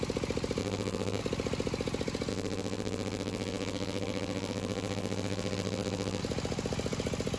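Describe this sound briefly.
Homemade traveling circular saw ripping lengthwise through a teak beam, its drive running steadily with a fast, even low pulse and the blade's cutting noise over it.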